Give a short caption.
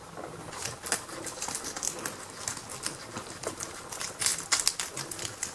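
Guinea pigs biting and chewing a romaine lettuce leaf held out in a hand.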